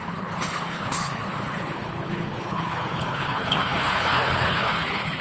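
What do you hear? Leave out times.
Motor vehicle engine running.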